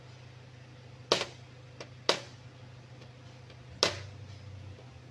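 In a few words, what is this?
metal tapping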